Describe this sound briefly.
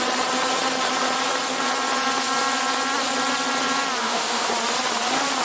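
DJI Mavic 2 Pro drone's propellers whining in flight, heard close up from a camera mounted on the drone.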